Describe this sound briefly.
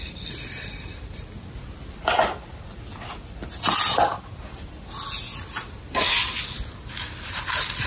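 Small plastic toy containers being handled, opened and tipped out, with sequins and glitter spilling into a glass dish: a run of short, irregular rustles, clicks and clatters.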